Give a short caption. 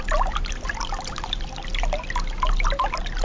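Running water trickling and gurgling steadily, full of small irregular bubbling splashes.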